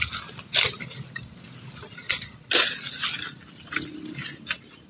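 Hand pruning shears snipping twigs off a durian branch: a few sharp clicks, the loudest about two seconds in, followed by a short rustle of leaves.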